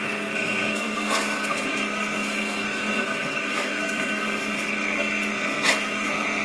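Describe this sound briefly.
Heavy-duty 1.5-horsepower stainless electric meat grinder running steadily with a hum while it grinds meat scraps being pushed into its throat, with a few sharp clicks.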